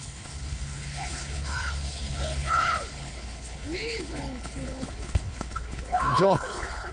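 Distant shouts of players on an outdoor futsal court over a low steady rumble, with a single sharp ball kick about five seconds in and a brief nearby voice near the end.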